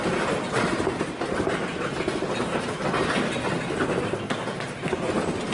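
Small caster wheels under a wooden platform carrying a large sleigh prop, rolling and rattling over a concrete floor as it is pushed and pulled along, with irregular clicks and knocks.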